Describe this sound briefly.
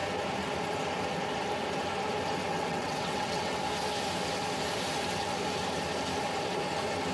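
Steady mechanical hum and hiss in a kitchen while tomatoes and onions cook in a wok.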